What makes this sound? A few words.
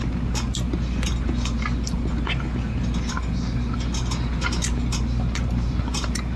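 chewing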